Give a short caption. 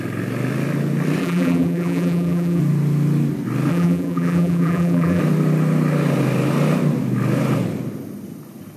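Surface-drive mud motor on a flat-bottom boat running as it pushes through thick marsh grass.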